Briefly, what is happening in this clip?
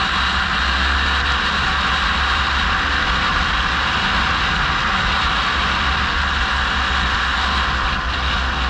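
Steady road and engine noise of a car driving slowly, heard from inside the car, with a strong low rumble.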